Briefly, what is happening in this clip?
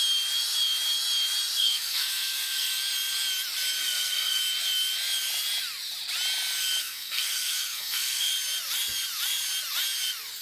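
Angle grinder with an abrasive disc grinding rust off a steel plate.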